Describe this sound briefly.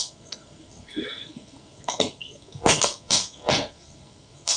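Open wood fire crackling as corn roasts on it.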